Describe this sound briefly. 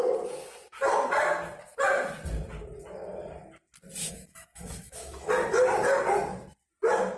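Dogs barking in a shelter kennel, in repeated bursts with short pauses between them.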